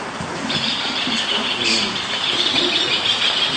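Birds chirping continuously, starting just under half a second in.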